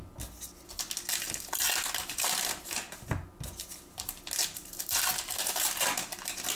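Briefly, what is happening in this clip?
Topps baseball card pack wrappers crinkling and tearing as they are ripped open by hand, in irregular bursts of crackling with short quieter gaps, along with the rustle of cards being handled.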